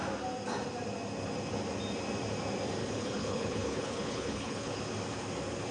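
Wohlenberg 115 paper cutting guillotine running with a steady machine hum, with a sharp click just after the start and a softer one a little under half a second in.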